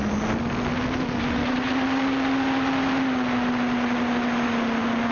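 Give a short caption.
Quadcopter propellers and motors humming loudly, heard from the camera mounted on the craft.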